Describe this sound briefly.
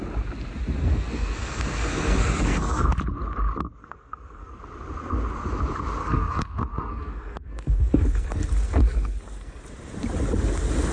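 Small surf breaking and washing around the bow of a sit-on-top kayak, with heavy wind rumble on the microphone.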